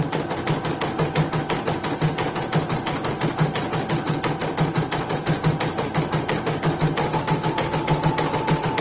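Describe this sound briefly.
CNY portable computerised embroidery machine stitching.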